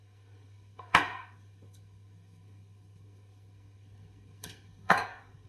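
Two sharp knocks, about half a second in and near the end, as metal salt and pepper shakers are handled and set down while seasoning a jug of milk and eggs, over a low steady hum.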